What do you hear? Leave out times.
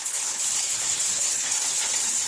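Heavy rain mixed with hail pouring down: a steady, dense hiss.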